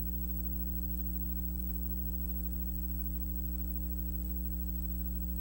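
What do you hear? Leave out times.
Steady electrical mains hum with a faint high whine and hiss.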